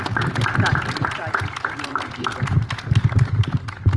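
A small crowd applauding with scattered claps that thin out near the end, mixed with low bumps from a handheld microphone being passed between hands.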